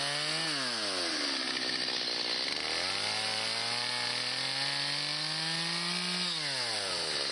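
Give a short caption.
Stihl chainsaw carving into a sassafras stump.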